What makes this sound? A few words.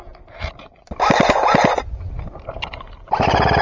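airsoft gun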